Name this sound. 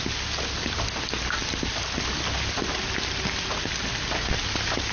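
rain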